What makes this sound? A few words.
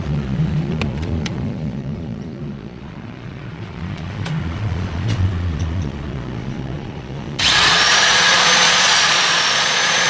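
angle grinder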